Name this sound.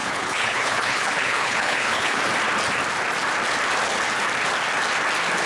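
applause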